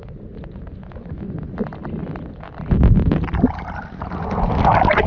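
Underwater sound through an action camera's housing: a steady low rumble with scattered crackling clicks. About three seconds in there is a louder low surge of water noise, and near the end a louder rushing, sloshing wash just below the surface.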